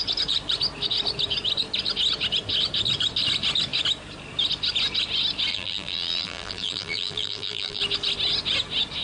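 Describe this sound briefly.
Small songbirds singing.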